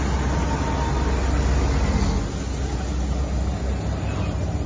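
Auto rickshaw engine running as the three-wheeler drives along, heard from inside its open cabin with a steady low hum and road and wind noise. The engine note drops a little about halfway through.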